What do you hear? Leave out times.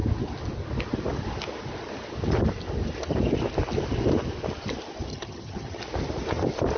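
Wind buffeting the camera microphone in uneven gusts.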